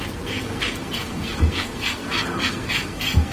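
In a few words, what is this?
safety razor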